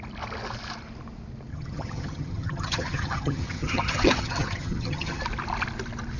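Hooked striped bass splashing and thrashing at the surface beside a kayak as it is brought alongside: irregular splashes and knocks that start about two seconds in, over a low rumble.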